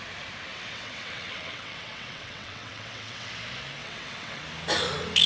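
Steady rushing noise of a blizzard over a street, with a vehicle's engine drone building from about halfway through. About four and a half seconds in come two short, sharp, loud sounds, the loudest part.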